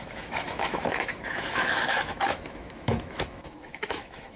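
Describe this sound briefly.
Scissors cutting open a paper mailer envelope, with rustling and scraping of paper in irregular stretches and a few sharp clicks.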